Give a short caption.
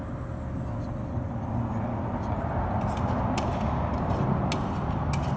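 Wire whisk tapping and scraping against a stainless steel mixing bowl as thick cornbread batter is scraped out.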